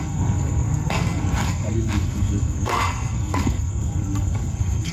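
Badminton rackets striking a shuttlecock in a doubles rally: a few sharp smacks, the loudest about three seconds in. Under them runs a steady high chirring of insects.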